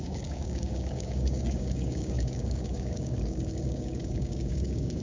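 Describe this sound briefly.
Spring water trickling and pouring over rocks.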